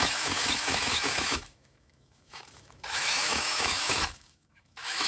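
DeWalt cordless pole saw's chain running in three short bursts as it cuts shrub stems at the base, each burst a dense buzzing over a wavering motor whine, with quiet pauses between.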